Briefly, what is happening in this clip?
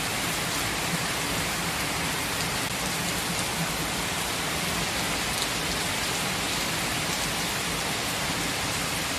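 Steady rain falling: an even hiss with faint, scattered ticks of individual drops.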